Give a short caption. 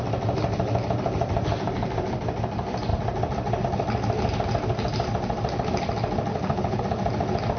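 Doll vertical toy steam engine running at speed, a rapid, even mechanical beat.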